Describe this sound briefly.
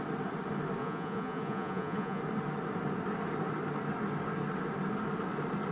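Pit Boss pellet grill running over an open flame, a steady hum with hot links sizzling on the grate, and metal tongs clinking against the grate as the links are turned.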